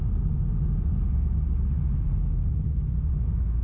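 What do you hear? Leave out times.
Loaded heavy truck heard from inside the cab on a long downhill, its engine running in a steady low drone over tyre noise on wet asphalt, with the retarder holding the truck back instead of the service brakes.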